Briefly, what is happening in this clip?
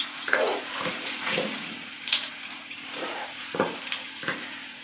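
Beaten eggs frying in oil in a non-stick wok with a low, steady sizzle.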